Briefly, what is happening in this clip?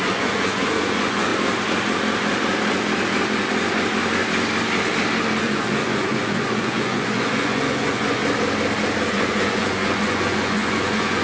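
2009 Suzuki Hayabusa's 1340 cc inline-four engine idling through a Two Brothers Racing aftermarket exhaust.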